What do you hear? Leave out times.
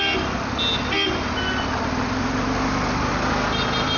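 Busy city-street traffic heard from among moving vehicles: engines running and changing pitch, with horns tooting several times.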